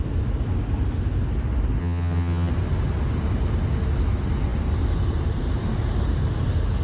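Steady low rumble of a vessel's engines and machinery running, with a faint steady hum over it.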